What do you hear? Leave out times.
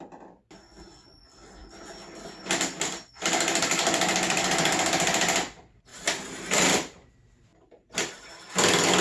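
Cordless impact driver running in several bursts as bolts are driven in.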